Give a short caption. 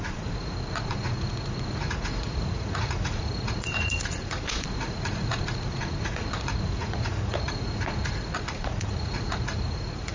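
Scattered clicks, clanks and rattles over a quiet room tone.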